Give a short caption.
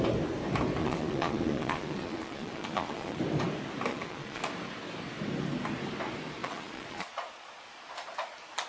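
Torrential thunderstorm rain: a steady rushing downpour full of sharp drop hits, with deeper rushing swells rising and falling.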